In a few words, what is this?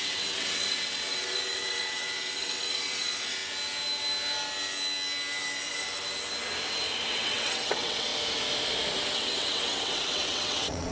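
panel saw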